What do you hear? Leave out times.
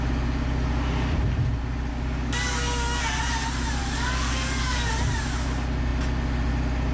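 Wood-Mizer LT15 Wide sawmill's engine running steadily between cuts.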